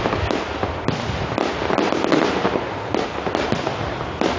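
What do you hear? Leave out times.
Fireworks display.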